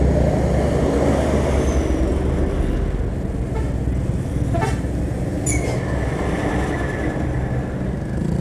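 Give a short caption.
Idling truck and motorcycle engines in a stop-start traffic queue.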